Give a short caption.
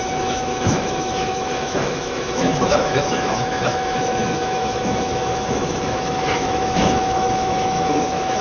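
Machinery of a small automatic soymilk plant running on the factory floor: a steady mechanical noise with a constant mid-pitched hum and scattered knocks and clinks.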